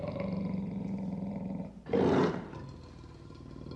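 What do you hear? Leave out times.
Male lion roaring and growling in several bouts.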